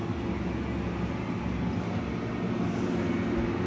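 Steady low background hum of a room, with no distinct events.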